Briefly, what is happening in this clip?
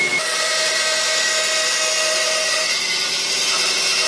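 Bandsaw running and cutting a laminated hardwood blank, the blade ripping along marked lines to remove waste. A steady machine whine that drops away and returns several times through the cut.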